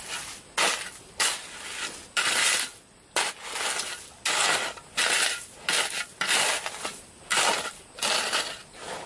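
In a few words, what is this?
hoe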